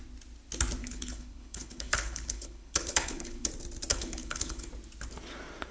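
Typing on a computer keyboard: faint, irregular key clicks as code is entered.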